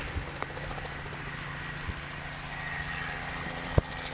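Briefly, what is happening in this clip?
Helicopter rotor blades and engine heard from a distance as a steady low drone.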